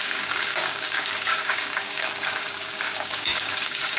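Fish steaks sizzling and crackling in hot mustard oil in a steel wok while a metal spatula scrapes under them to lift them out. There is a sharp clink of the spatula against the pan about three and a half seconds in.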